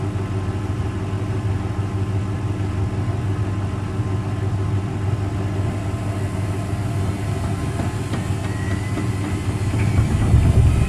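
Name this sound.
washing machine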